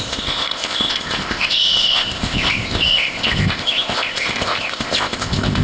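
Buckskin crossbred horse loping under a rider on a dirt arena: repeated hoofbeats on the soft ground.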